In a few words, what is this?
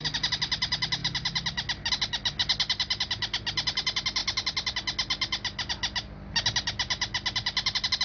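dollarbird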